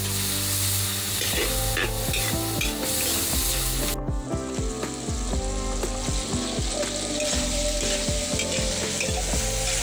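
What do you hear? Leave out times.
Stir-fry sizzling in hot oil in a stainless steel wok, stirred with a metal spatula that clinks and scrapes against the pan now and then.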